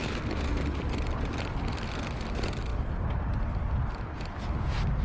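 Wind buffeting an action camera's microphone on a moving bicycle: a loud, steady low rumble over the hiss of the tyres rolling on the road.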